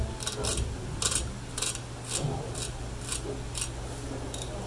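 A 5/8 full hollow ground straight razor scraping through whiskers on the upper lip in short, faint strokes, about two a second.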